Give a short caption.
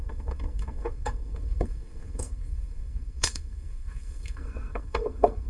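Small, irregular clicks and ticks of case screws being backed out by hand and handled on the terminal's bottom panel.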